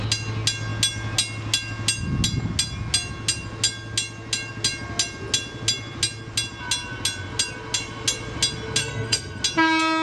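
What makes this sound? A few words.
steam whistle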